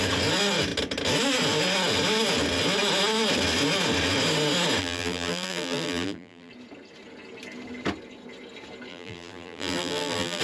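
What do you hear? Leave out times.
Water rushing loudly through a kitchen sink drain line that has been clogged with grease. It starts and stops abruptly.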